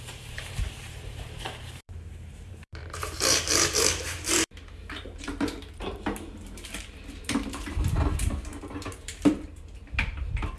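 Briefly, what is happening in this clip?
A run of short household bathroom-cleaning sounds, each cut off abruptly: a cloth rubbing and wiping a sink and faucet, powder cleanser shaken into a toilet bowl, and liquid cleaner tipped into the bowl.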